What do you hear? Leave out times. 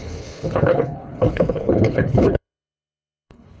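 Clay roof tiles scraping and clattering against each other as they are handled by hand.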